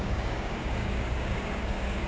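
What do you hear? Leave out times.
Diesel engine of a Mercedes-Benz Arocs concrete mixer truck running as the truck pulls forward.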